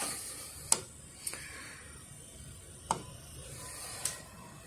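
A few sharp clicks at uneven intervals, from buttons pressed on a diesel air heater's control panel while it is set up before firing.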